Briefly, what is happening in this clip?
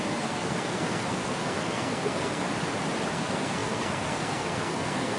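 Forest stream rushing and splashing over small cascades between mossy boulders: a steady, even rush of water that doesn't change.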